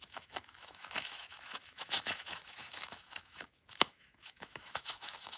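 Handling a Chums Surf Short zippered fabric wallet: irregular rustling and scraping of the fabric as a card is slid into its pocket, with small clicks and one sharper click about three and a half seconds in.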